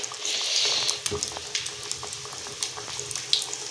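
Potato samosas deep-frying in hot oil in a small karahi: a steady sizzle with scattered small pops and crackles, hissing louder for about a second near the start, just after fresh samosas have gone into the oil.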